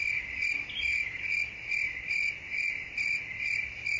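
Steady, evenly timed high-pitched chirping, a little over two chirps a second, over a faint low hum.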